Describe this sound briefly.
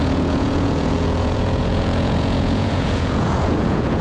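Single-cylinder four-stroke Honda GX-clone kart engine at racing speed, its note repeatedly climbing as it pulls along a straight and dropping off into a corner, heard from on board at close range.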